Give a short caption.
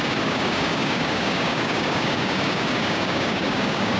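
Rapids of the Niagara River: fast whitewater rushing in a steady, unbroken wash of noise.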